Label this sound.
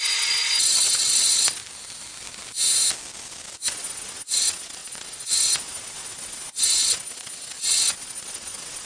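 MIG welder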